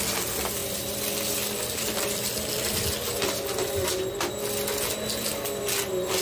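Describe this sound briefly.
Upright vacuum cleaner running on carpet, its motor tone steady but dipping slightly in pitch now and then as it is pushed, with frequent sharp clicks and rattles of coins, pebbles and grit being sucked up through it.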